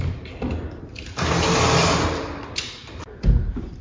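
A window shade being pulled down: a smooth swishing rush that swells and fades over about a second and a half, midway through. A soft low thump follows near the end.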